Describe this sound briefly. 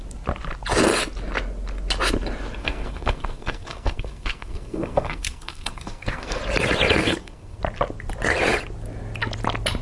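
Close-miked eating: slurps of soup from a bowl and crisp bites and chewing of a fried cake, many small sharp crunches between longer slurping rushes.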